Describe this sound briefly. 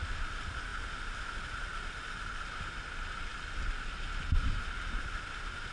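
Steady rush of muddy flood water running through a narrow sandstone slot canyon, with a few knocks of feet and gear against the rock.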